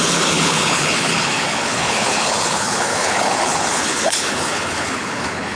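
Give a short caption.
Golf club striking a ball off the tee.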